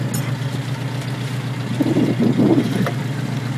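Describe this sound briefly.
Fishing boat's engine idling steadily.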